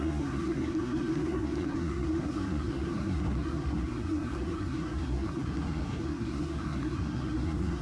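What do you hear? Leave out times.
Cabin noise of a Boeing 777 taxiing, heard from inside.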